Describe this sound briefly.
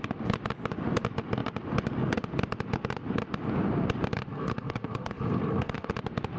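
Fireworks finale.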